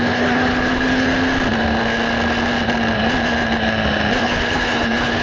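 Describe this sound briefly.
Ligier JS53 EVO2 sports prototype's engine at racing speed, heard from the cockpit.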